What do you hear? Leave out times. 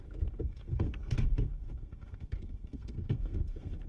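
Wiring harness plugs and the head unit being handled behind a car dashboard: irregular plastic clicks, knocks and rustling as connectors are plugged back in.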